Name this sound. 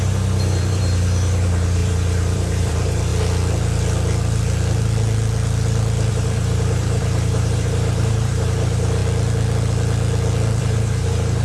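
car engine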